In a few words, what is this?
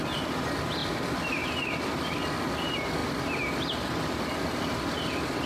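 bird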